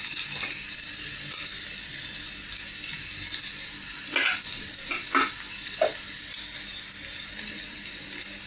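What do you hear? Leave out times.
Chopped garlic sizzling in hot oil in a non-stick kadhai.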